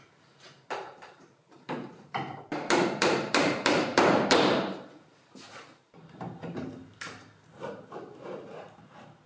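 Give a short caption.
Hammer blows and knocking on old iron nails in the wooden cupboard.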